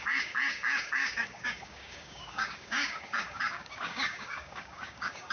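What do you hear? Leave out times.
A flock of white domestic ducks quacking in quick runs of short calls.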